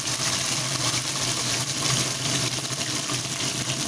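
Pointed gourd and potato wedges sizzling in hot oil in a wok: a steady hiss over a low, even hum.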